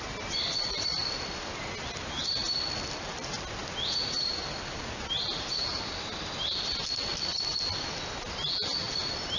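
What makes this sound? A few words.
animal call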